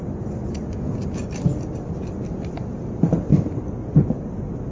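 A few light knocks and clicks from a wooden queen-cell bar and grafting tool being handled, the loudest pair about three and a half seconds in, over a steady low background rumble.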